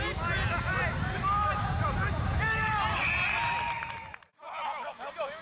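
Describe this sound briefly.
Men shouting on a rugby pitch during play, several overlapping calls and no clear words, over a low rumble of wind on the camcorder microphone.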